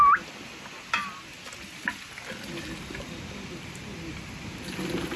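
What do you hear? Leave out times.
Hot liquor ladled into a plastic jerry can.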